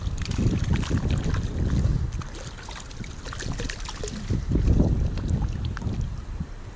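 A small hooked fish splashing and thrashing at the water's surface as it is played in and netted, with low rumbles of wind buffeting the microphone that swell and fade.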